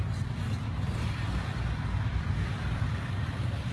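Small motorbike engines running steadily, with no revving up or down.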